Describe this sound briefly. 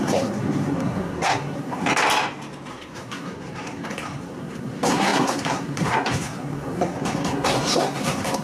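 Hard plastic toys and household items clattering and knocking as they are picked up, sorted and dropped, in irregular clacks over a steady low hum.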